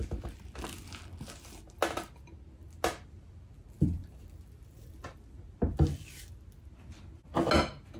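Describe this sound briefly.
Scattered knocks, clicks and rustles of tableware being handled as food is dished up, with a few louder knocks.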